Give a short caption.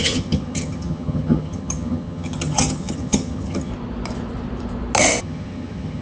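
Used aluminium Nespresso coffee pods clinking against each other and against a glass clip-top jar as a hand handles them: scattered clicks and clatters.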